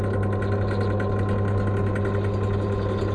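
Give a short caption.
Pillar drill's electric motor running steadily, spinning a cotton buffing mop as small metal parts are polished against it.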